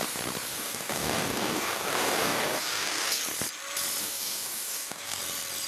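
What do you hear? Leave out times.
Electric drill spinning a sanding disc against the rusty steel blade of an old masonry trowel: a steady motor whine with gritty sanding noise, its pitch shifting as pressure changes.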